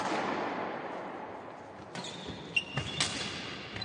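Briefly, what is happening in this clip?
Badminton rally: racket strings striking a shuttlecock with sharp cracks that echo around a large hall.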